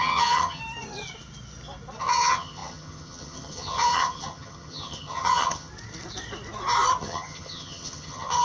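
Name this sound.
chicken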